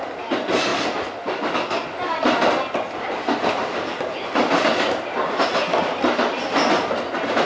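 Tobu 8000 series electric train running over the points and rail joints beyond a station, heard from inside the rear cab: a steady rumble of wheels on rail broken by an uneven run of loud clacks as the wheels cross the switches.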